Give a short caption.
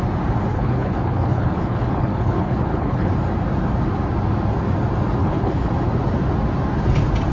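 Motor vehicle noise: a quieter steady low hum.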